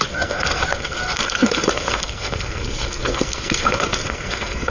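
Wet mud squelching, with irregular sharp slaps and smacks as hands dig through thick mud and caught fish flop about on it.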